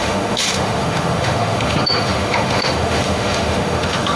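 A few light, irregular metallic clicks and ticks from a ratchet and socket as the new oxygen sensor is tightened into the exhaust. The sharpest ticks come together a little past the middle.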